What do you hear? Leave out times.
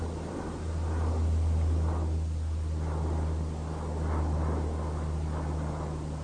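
Airplane flying over, a loud steady low engine drone with a wavering rush above it.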